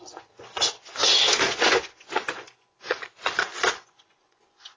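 Stroller rattling and clattering in a series of irregular bursts as it is lifted and bumped down concrete steps.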